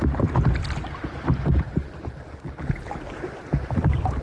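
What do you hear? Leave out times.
Paddle strokes splashing and small waves lapping against an inflatable paddle board.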